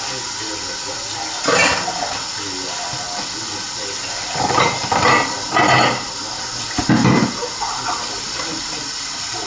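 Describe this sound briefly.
Kitchen tap running steadily into a sink during hand dishwashing.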